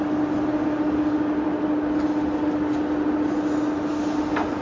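Heavy floor-type lathe running with a steady mechanical hum and a constant low tone. A short squeal falls in pitch about four and a half seconds in.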